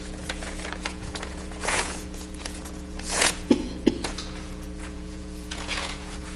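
Paper rustling as sheets are handled and pages turned, in several short swishes, with two sharp knocks close together about three and a half seconds in, over a steady electrical hum.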